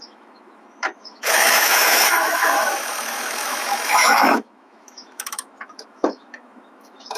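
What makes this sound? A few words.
electric ratchet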